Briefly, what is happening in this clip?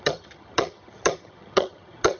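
Hand hammer striking a row of steel wedges and feathers in a Pennsylvania bluestone slab, working along the line to drive them and split the stone.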